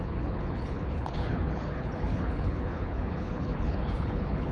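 Steady outdoor background noise with a faint steady hum, and one light tap about a second in.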